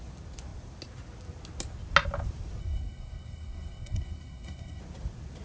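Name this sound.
rooster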